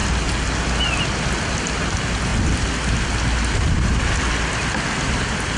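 Water spraying in fine jets from a green emitter on a black irrigation hose, pattering faintly against a tree trunk and dry grass, with a low bump about three and a half seconds in.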